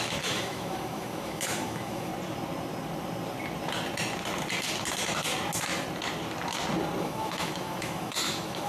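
Scattered light clicks and crackles of a plastic instant-noodle packet being handled and shaken over a plastic bowl, coming in irregular clusters, with one sharper click near the end.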